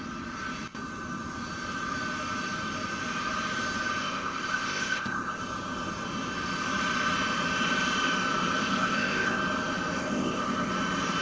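Boeing C-17 Globemaster III's four Pratt & Whitney F117 turbofan engines at taxi power, a steady high whine over a broad jet rumble that swells a little midway as the aircraft turns past.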